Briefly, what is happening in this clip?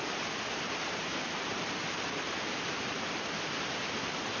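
Stream water cascading over rock ledges in small waterfalls: a steady, unbroken rush of whitewater.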